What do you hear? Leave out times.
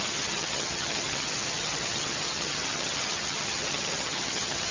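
Steady rushing cabin noise inside an E-3 Sentry in flight, an even hiss of airflow and engines.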